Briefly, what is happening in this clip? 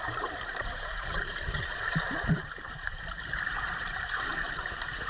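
Water gurgling and sloshing around a GoPro action camera, sounding muffled, with a few sharp knocks against the camera.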